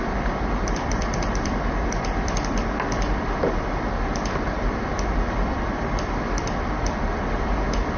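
Scattered light clicks and taps from a stylus on a pen tablet as a number is erased and rewritten by hand, over a steady low hum.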